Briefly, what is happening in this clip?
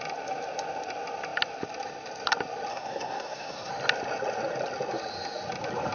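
Underwater sound from a diver's camera.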